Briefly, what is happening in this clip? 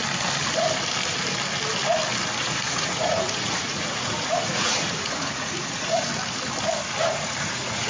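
Water pouring steadily from a pipe spout and splashing below, a constant gushing noise, with a few short, faint pitched notes over it.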